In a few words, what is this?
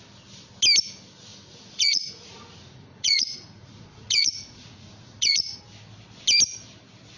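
lovebird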